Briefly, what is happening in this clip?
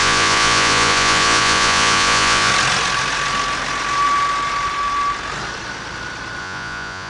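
Massey Ferguson 6180 tractor's diesel engine running near idle with a steady high whine over its low hum.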